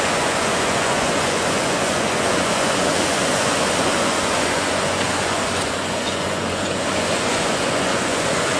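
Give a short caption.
Ocean swell and surf rushing and breaking steadily.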